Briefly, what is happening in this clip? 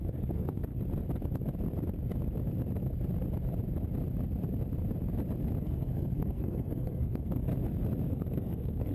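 Indian V-twin motorcycle cruising at a steady highway speed. The engine's even drone is mixed with wind rushing over the handlebar-mounted microphone.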